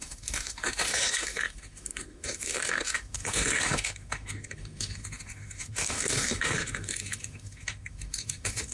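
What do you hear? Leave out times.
Snap-off utility knife blade cutting and carving bars of soap.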